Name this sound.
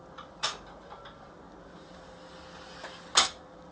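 knocking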